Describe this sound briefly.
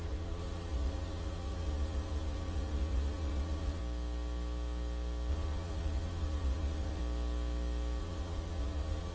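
Steady electrical mains hum on the audio feed: a low, unchanging drone with a ladder of higher buzzing overtones and a faint hiss, and no other sound.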